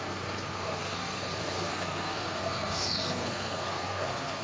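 Outdoor ambience: a steady background hiss with a bird giving a short, high, falling chirp about three seconds in, and fainter chirps around it.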